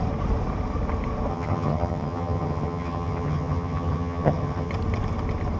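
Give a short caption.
Motorcycle engine running steadily at riding speed on a rough gravel road, with wind rush and scattered clicks from the road surface.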